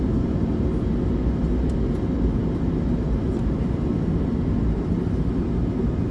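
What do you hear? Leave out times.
Steady cabin noise of an Airbus A321neo descending on approach: the low rumble of its Pratt & Whitney geared turbofan engines and the airflow, heard from a window seat by the wing, with a faint high whine over it.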